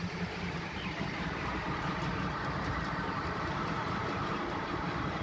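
Automatic feed-line augers and ventilation fans running in a broiler house: a loud, steady mechanical drone with a constant low hum.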